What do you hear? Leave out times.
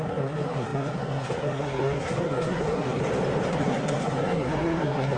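EMD F-unit diesel locomotive passing close by under power, its engine running with a steady drone and a higher whine.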